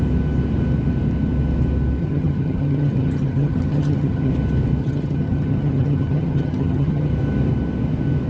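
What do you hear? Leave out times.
Steady cabin noise of a Boeing 737-600 in flight, heard beside the wing: the low rumble of the CFM56-7B turbofan engines and airflow.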